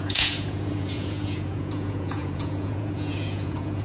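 Sealing tape being peeled off a round beeswax tin: one short, sharp snap about half a second in, a smaller one near the end, and quiet handling in between, over a steady low hum.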